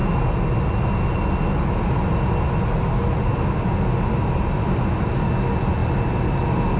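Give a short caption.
Pilatus PC-6 Porter's engine and propeller heard close up from a camera on the airframe during the landing roll, with a heavy low rumble of wind on the microphone. Thin high whining tones slowly fall in pitch as the engine winds down.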